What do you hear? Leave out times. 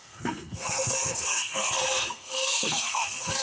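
Long straight screed bar dragged across a damp sand-cement floor bed. It makes a rough scraping in about six strokes with short gaps between them.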